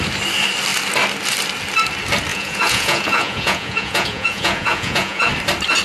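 A person chewing a mouthful of rice with closed lips, making wet smacking clicks about three times a second, after one louder smack about half a second in.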